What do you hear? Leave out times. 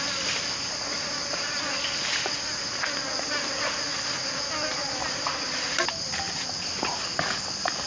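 Steady high-pitched chorus of insects. It is broken by a few sharp clicks and knocks.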